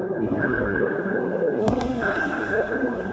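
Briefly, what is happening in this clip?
Steady underwater bubbling and gurgling of bathwater, heard as if from below the surface.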